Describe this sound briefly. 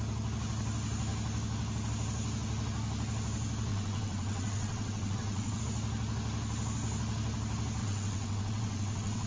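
A steady low mechanical drone, like an idling engine, with a constant hiss over it; it does not change.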